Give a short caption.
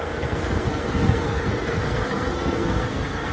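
The 2.4-litre Tigershark four-cylinder of a 2018 Jeep Renegade Trailhawk idling steadily, heard from outside the car.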